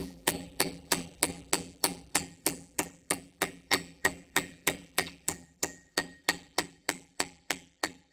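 A hammer tapping a brass punch in a steady, even rhythm of about three strikes a second, each with a short metallic ring, seating the small dust cap onto a wheel hub. The blows grow lighter toward the end.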